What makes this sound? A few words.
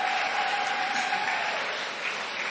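crowd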